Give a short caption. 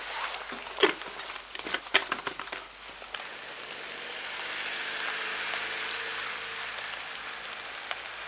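Tap water running into a wide-mouth plastic bottle, its tone rising steadily in pitch as the bottle fills.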